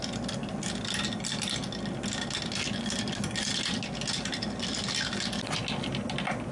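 A long metal spoon stirring a drink over ice in a stemmed glass, with quick irregular clinks against the glass and ice cubes.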